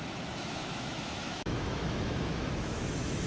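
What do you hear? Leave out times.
Waterfall rushing steadily.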